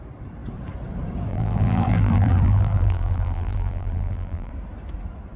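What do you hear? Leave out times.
A car passing by.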